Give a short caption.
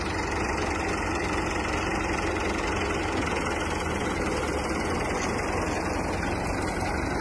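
Fiat 640 tractor's diesel engine running steadily while it drives a front-mounted reaper cutting wheat.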